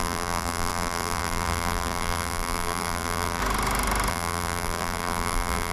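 Film projector running: a steady mechanical hum and whir that stays even throughout.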